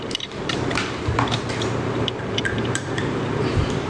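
A run of small, sharp plastic clicks and taps as a USB cable is fitted to a Tronsmart Quick Charge 3.0 wall adapter and the adapter is plugged into the wall socket.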